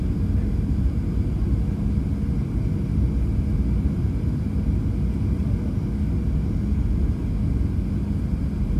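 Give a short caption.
Steady low cabin roar of a Boeing 737-700 descending on approach, heard from a window seat beside its CFM56 turbofan engine: engine and airflow noise with a faint steady hum.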